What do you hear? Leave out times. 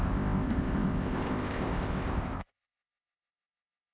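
Street traffic noise.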